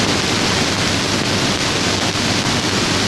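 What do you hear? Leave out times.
Steady hiss of an old 1930 film soundtrack.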